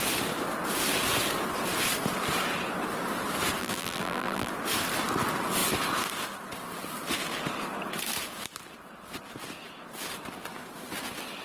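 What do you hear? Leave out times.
Footsteps through snow-covered dry grass and brush, with dry stems and twigs crackling and snapping underfoot and brushing past.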